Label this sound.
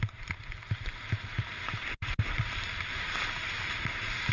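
wind and snow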